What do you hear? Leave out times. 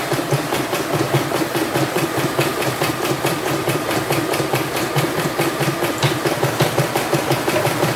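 CNY E960 portable embroidery machine stitching an embroidery design, its needle running at a steady, rapid, even rate.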